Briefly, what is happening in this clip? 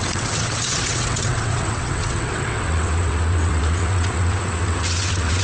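Twigs and leaves rustling and crackling in short bursts as a hand pushes into a shrub to grab a snake. Under it run a steady, high-pitched insect trill and a low steady rumble.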